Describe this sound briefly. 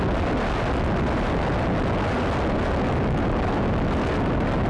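Loud, steady wind buffeting on the microphone of a camera mounted on a road bike at racing speed.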